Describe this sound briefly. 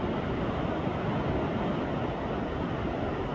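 Heavy ocean surf breaking on a beach.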